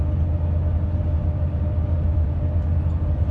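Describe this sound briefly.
Wright Solar-bodied Scania single-deck bus heard from inside the saloon while under way: the engine and drivetrain run with a steady low drone and a held whine over road noise.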